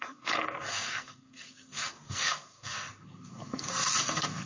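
Handling noises at a cutting table: a sharp knock about half a second in, then soft rubbing and scraping as a ruler and cloth are handled.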